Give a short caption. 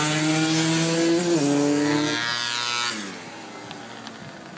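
Small motor scooter engine revving hard close by, its pitch climbing.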